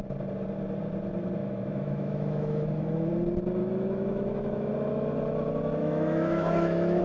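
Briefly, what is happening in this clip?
Yamaha supersport motorcycle's inline-four engine, heard from the rider's seat, running steadily at low revs.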